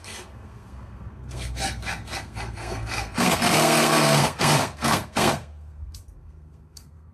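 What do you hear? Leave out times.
Power drill driving hinge screws into the door jamb.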